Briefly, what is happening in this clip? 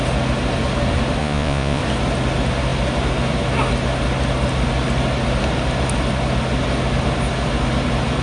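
Steady low hum with even background noise, like a running appliance or air conditioner; no clear sounds from the puppies.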